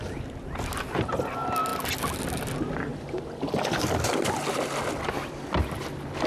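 Water splashing and scattered knocks at a bass boat while a bass is fought to the boat and landed. The splashing comes in two spells, about three and a half seconds in and again near the end, with a single sharp knock between them.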